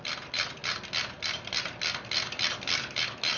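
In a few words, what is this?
ratchet wrench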